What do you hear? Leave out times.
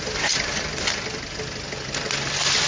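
Small two-stroke engine of a handheld forest-clearing cutting tool, revving up and held at high speed.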